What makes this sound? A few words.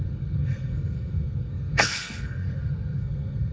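sneeze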